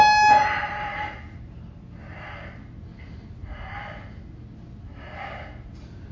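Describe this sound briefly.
Gym interval timer beeping a countdown.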